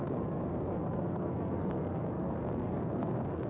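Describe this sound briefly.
Steady road and wind noise inside a police patrol car travelling at highway speed on the interstate.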